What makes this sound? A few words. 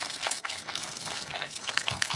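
crinkling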